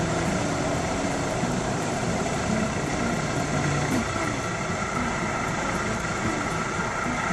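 Light aircraft's piston engine and propeller running steadily, heard from inside the cockpit over a constant rush of air noise.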